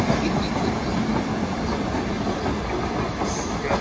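St. Louis Car Company R44 subway train running along the track away from the platform, its sound fading as it recedes.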